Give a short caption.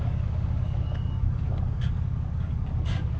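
An engine idling steadily, a low even hum with a few faint clicks over it.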